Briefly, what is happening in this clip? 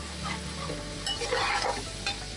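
Metal spatula stirring and scraping chickpea-and-potato masala in a pressure cooker, in irregular strokes against the pot, over a faint sizzle as the masala fries with freshly added tomatoes.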